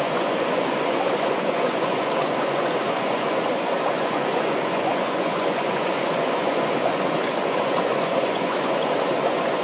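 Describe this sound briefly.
Shallow stream running fast and steady down a wooden-walled channel over small steps, a continuous rushing wash of water.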